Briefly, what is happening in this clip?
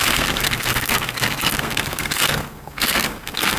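A plastic zip-top bag crinkling and rustling as it is handled.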